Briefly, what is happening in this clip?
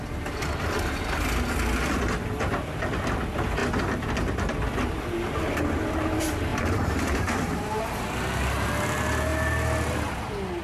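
Automated side-loader garbage truck working its way along the street.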